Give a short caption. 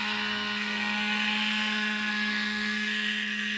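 Graupner Heli-Max 60 radio-controlled model helicopter hovering, its small glow-fuel engine and rotors running at a steady high buzz.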